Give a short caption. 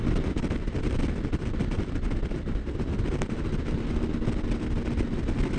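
BMW R1250 GS boxer-twin engine running at road speed under heavy wind rush, its pitch rising as the bike accelerates and dropping back at gear changes.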